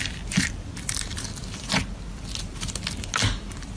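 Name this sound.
slime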